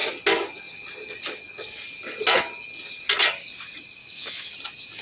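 Insects chirping steadily, with a few sharp clinks as hands work on a small hand-tractor engine, the loudest about two and a half and three and a half seconds in.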